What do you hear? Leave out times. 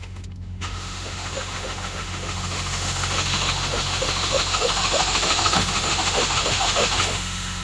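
A few clicks.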